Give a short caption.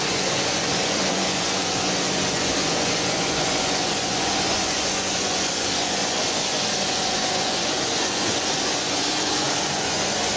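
Pressure sprayer running steadily: an even, unbroken hiss of spray from a hand lance, with a faint steady hum under it, as hoof-treatment solution is sprayed onto cows' hooves.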